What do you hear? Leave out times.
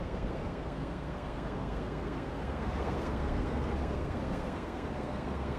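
Wind rumbling on the microphone over the steady wash of small waves on a shallow beach.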